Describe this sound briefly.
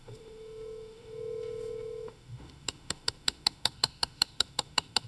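Telephone ringback tone of an outgoing call waiting to be answered.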